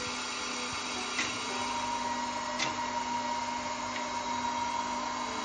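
Ribon RUR 500 universal grinder running: its wheelhead electric motor and belt-driven spindle hum steadily. A higher whine comes in about one and a half seconds in, and there are two sharp clicks.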